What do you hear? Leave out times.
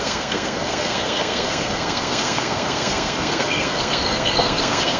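Outdoor ambience: steady wind noise on the microphone with small birds chirping.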